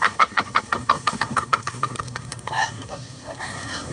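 A woman laughing hard, a fast run of breathy 'ha' pulses that die away over the first two and a half seconds, with a short voiced breath near the end of it, over a low steady hum.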